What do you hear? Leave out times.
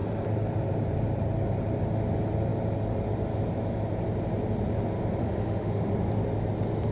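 Scania K230UB bus's diesel engine heard from inside the cabin, running with a steady low hum while the bus stands at a stop.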